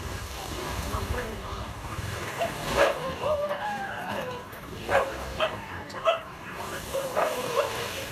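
A dog barking: a series of short, sharp barks and yips starting about two and a half seconds in, with people's voices between them.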